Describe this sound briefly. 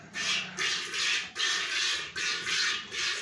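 Hand-milking a cow into a metal pot.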